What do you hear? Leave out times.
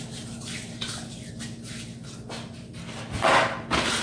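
Kitchen handling sounds.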